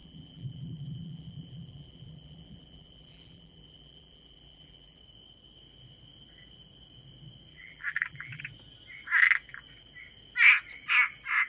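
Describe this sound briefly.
Night insects trilling steadily at a high pitch, with a few faint low rumbles in the first part.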